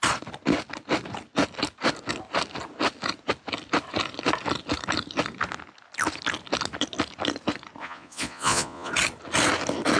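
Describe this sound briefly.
Close-miked crunching and chewing of a chocolate-coated crunchy wafer bar.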